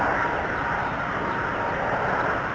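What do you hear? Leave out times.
Steady outdoor rushing noise with a faint steady high tone.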